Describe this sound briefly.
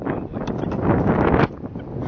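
Wind buffeting the camera microphone in gusts, with handling rustle.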